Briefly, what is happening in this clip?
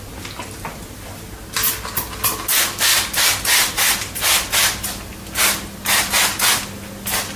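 Hand-pump trigger spray bottle squirting cleaning fluid onto window glass.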